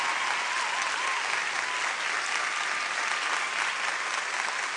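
Audience applauding steadily in a large hall, with a thin wavering tone heard faintly over the clapping.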